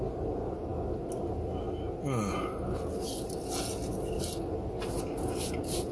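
A person chewing French fries, with a run of small crisp crunches from about three seconds in, over the steady hum of a car's air conditioning. About two seconds in there is a short vocal "mm" that falls in pitch.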